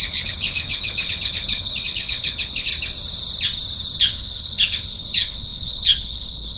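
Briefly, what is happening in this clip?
A bird calling over a steady, high insect drone.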